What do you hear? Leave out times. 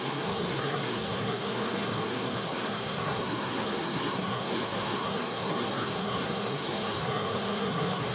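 Band sawmill running steadily, its blade sawing a wide board off a mahogany log.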